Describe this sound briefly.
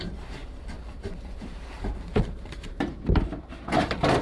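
A run of sharp clunks, knocks and thuds as gear is handled at the back of a pickup and a HyperFlame two-burner camp stove in a red plastic case is set out and opened.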